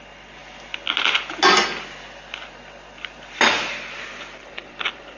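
A metal spoon scraping and clinking against a food container as a mouthful of lasagne is taken: a few quick clicks, then two short scrapes about two seconds apart, and a small clink near the end.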